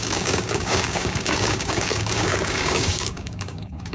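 Plastic wrapping crinkling and crackling as a wrapped head-unit screen is handled and lifted out of its cardboard box, dying down about three seconds in.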